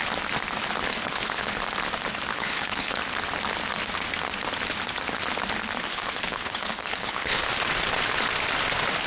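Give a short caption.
Steady rain falling on leaves and ground, a dense patter of many small drops.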